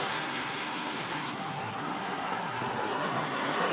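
Road traffic passing close by on a wet road: a steady wash of tyre noise from passing cars and a van.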